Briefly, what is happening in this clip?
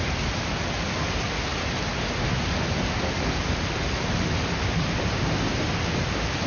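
Steady rain falling, an even hiss with no let-up, heard from inside a wooden house under its sheet roof.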